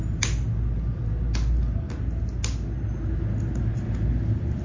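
Sealed earphone packaging being picked at by hand while trying to open it: a few sharp, separate clicks and taps, over a steady low hum.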